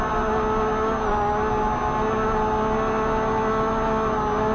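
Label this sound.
UTV engine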